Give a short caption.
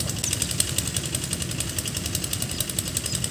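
A steady low engine-like rumble, with a fast, even high ticking over it and a few short high chirps.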